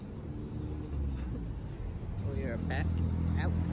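Street traffic: a vehicle engine idling with a steady low hum, and a voice speaking indistinctly from about two and a half seconds in.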